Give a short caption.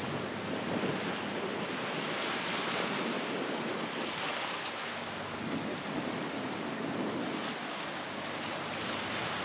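Wind gusting on the microphone over the wash of harbour water.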